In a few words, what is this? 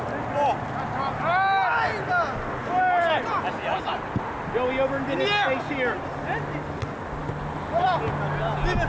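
shouting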